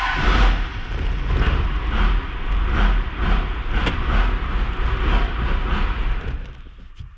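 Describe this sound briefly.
Truck diesel engine running with a steady rumble and clatter.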